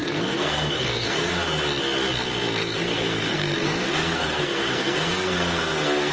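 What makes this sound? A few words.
ATV engine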